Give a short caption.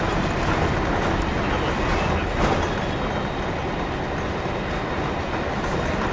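Scania L113CRL bus heard from inside the saloon: its diesel engine running steadily, with rumble and rattling of the body and fittings. A few sharper knocks and jolts come through it.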